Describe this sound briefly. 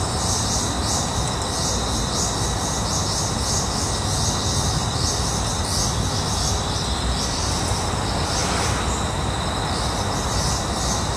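Night insects chirping steadily in fast, repeating high-pitched pulses, faint, over a low steady background noise.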